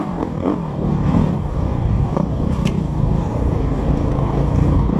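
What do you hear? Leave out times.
Kawasaki KX450F four-stroke single-cylinder dirt bike engine being ridden on a trail, its pitch rising and falling over and over as the throttle is rolled on and off.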